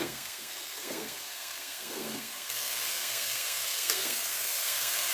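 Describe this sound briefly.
Chopped greens and fried potato going into hot oil in a steel kadai: a few short scraping sounds as they are pushed off a plastic tray.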